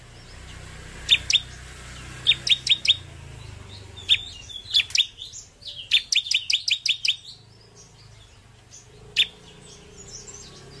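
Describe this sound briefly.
Bar-winged prinia (ciblek) singing: repeated fast bursts of sharp, high notes, several to a burst, with short pauses between.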